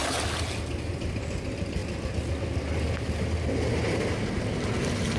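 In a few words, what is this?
cast net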